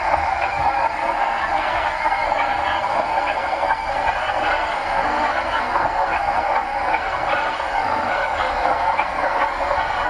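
OO gauge model train running along the track: a steady running noise with scattered light clicks from the wheels on the rails.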